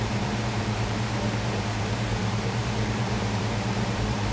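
Steady low hum and hiss of a running fan, unchanging throughout.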